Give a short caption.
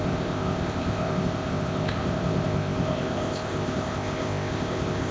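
Onboard a rubber-tyred automated guideway train (Yurikamome) running along its elevated concrete guideway: a steady low rumble from the tyres and running gear, with a constant whine over it.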